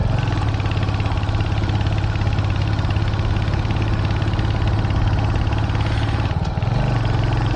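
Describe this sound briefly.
Royal Enfield 350's single-cylinder engine running under load as the motorcycle is ridden.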